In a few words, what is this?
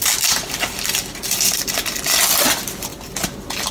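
card pack wrapper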